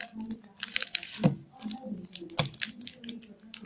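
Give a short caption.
A knife cutting and tearing open a mailing packet: irregular crinkling and rustling of the wrapping, with a few sharp clicks.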